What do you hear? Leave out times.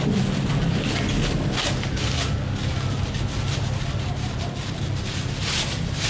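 Thin plastic bag pulled off a roll and opened, crinkling, with scattered sharp clicks.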